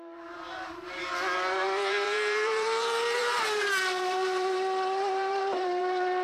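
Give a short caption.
Silver Car hillclimb racing car's engine at high revs as it climbs past, the note rising and cutting back sharply at several quick gearshifts.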